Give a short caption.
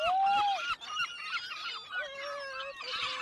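A flock of gulls calling over one another: a dense, unbroken stream of short, repeated calls, many birds at once.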